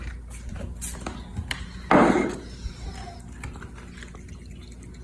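A single loud knock or thump about two seconds in that dies away over half a second, with faint room noise around it.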